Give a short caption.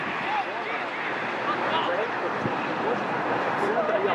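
Football players and coaches shouting on the pitch, several voices overlapping in a jumble.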